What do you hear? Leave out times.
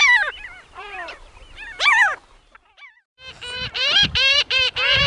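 Long-tailed jaeger (long-tailed skua) calling: about ten sharp calls that slide down in pitch.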